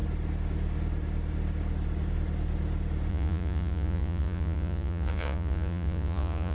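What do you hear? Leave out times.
Audi TT's turbocharged four-cylinder engine idling steadily at the exhaust tips while it warms up after a cold start.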